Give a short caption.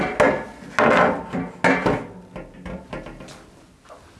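Loose shelf boards knocking and scraping as they are set into a shelf unit's frame. A quick run of knocks comes first.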